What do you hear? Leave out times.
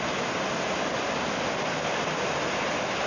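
Ocean surf breaking on the shore, heard as a steady, even rush of wave noise with no distinct single breakers.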